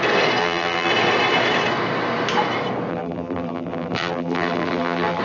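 Milling machine spindle running with a 10-24 tap held in its drill chuck and being power-fed into a metal part, the cutting heard as a harsher, higher scraping for about two seconds near the start. Two sharp clicks come about two and three and a half seconds in, and the machine then runs on steadily as the tap backs out of the threaded hole.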